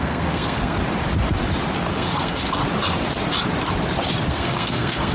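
Two dogs play-wrestling on dirt and dry leaves: paws scuffling and leaves rustling in short bursts, with a couple of dull thuds about one and a half seconds in and a few brief dog noises during the tussle.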